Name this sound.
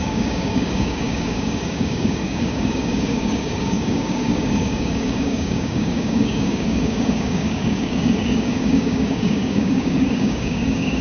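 train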